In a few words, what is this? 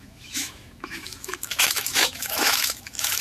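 footsteps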